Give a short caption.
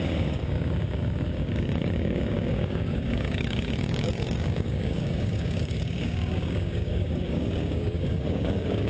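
Motorcycle engines running as a stream of bikes rides past, a continuous low rumble.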